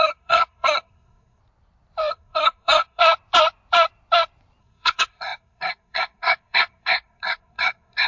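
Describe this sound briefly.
Woodhaven Ninja Venom three-reed diaphragm mouth call, with a snake-tongue top reed, blown to imitate a hen turkey: a few single notes.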